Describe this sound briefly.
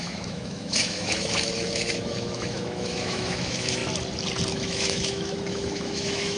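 Small boat motoring across calm water: a steady low engine hum with scattered splashes of water against the hull.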